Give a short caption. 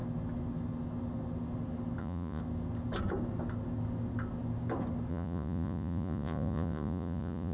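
Scattered sharp metallic clicks and taps as a bolt is worked by hand into an air-conditioner compressor's mounting foot, over a steady machine hum.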